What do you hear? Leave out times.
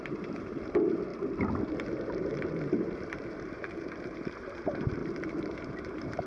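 Muffled underwater noise picked up by a camera filming below the surface: a low, churning rush of moving water with irregular swells and faint crackles.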